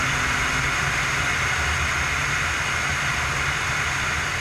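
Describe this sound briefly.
Car engine accelerating hard: its pitch climbs, drops back at each gear change and climbs again several times.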